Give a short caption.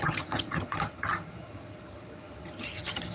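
Handling noise of craft materials on a desk: irregular clusters of small clicks, taps and rustling.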